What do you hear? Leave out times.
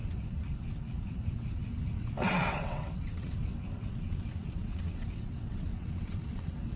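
Night insects chirring steadily at a high pitch over a low, steady rumble.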